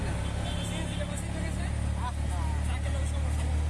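Steady low engine drone and road noise of an auto-rickshaw heard from inside its caged passenger compartment while riding along a street.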